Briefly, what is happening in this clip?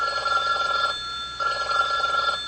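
A rotary-dial telephone's bell ringing in pairs of short rings.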